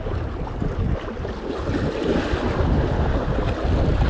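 Wind buffeting the microphone with a heavy rumble, over small waves washing against the shoreline rocks.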